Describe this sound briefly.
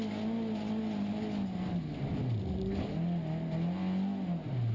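Saab rallycross car engine, fitted with individual throttle bodies, heard from inside the caged cabin under hard racing. The engine note climbs and falls over and over, with several sudden drops in pitch where the revs come off.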